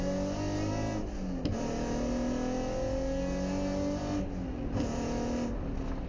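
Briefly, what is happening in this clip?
Rally car's engine heard from inside the cabin at stage pace, revving up and dropping back with each gear change.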